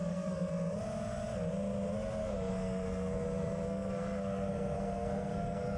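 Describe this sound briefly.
FPV racing quadcopter's four brushless motors (iFlight Xing-E 2207, 1800kv) spinning Nazgul 5043 propellers, heard through the on-board camera.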